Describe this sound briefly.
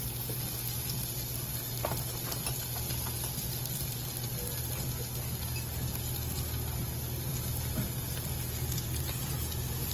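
Pork belly slices sizzling steadily on a hot barbecue grill plate, over a low steady hum.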